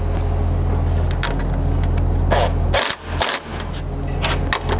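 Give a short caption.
Cordless impact tool running with rapid hammering as it tightens bolts with a half-inch socket, in several runs with sharp clicks and clanks of metal hardware in between.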